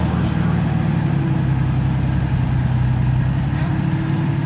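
Large military truck engine running steadily at low speed as the heavy army wrecker truck drives slowly past at close range. A second, higher engine tone joins in about three and a half seconds in.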